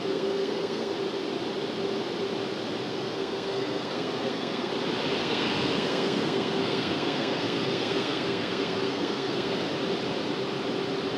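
Car wash drying blowers running, heard from inside the car: a steady rush of air over a constant fan hum. The rush grows louder and brighter about five seconds in, as the overhead blower bar comes down over the windscreen.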